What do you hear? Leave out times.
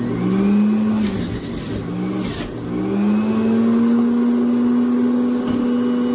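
Magic Bullet Mini Juicer's electric motor running loudly under load.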